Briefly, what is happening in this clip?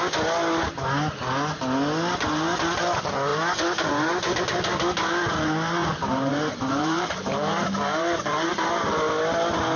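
Drift cars sliding sideways on tarmac: engines revving hard with the pitch sweeping up and down again and again, over a continuous tyre screech.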